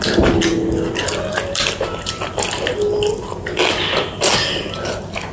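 Close-up eating sounds: chewing and biting, with scattered short clicks of metal chopsticks against a bowl.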